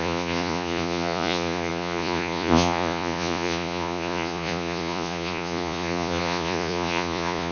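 Rainwater pouring and splashing steadily, with one sharp knock or splash about two and a half seconds in.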